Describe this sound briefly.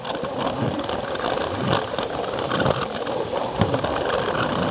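Plarail toy train running along plastic track: the battery motor and gearbox whir steadily while the plastic wheels rattle and click over the track joints, heard close up from a camera riding on the train.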